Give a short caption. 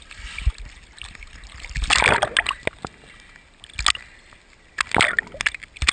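Water sloshing and splashing around a GoPro in its waterproof housing as it moves at and just below the surface while snorkelling.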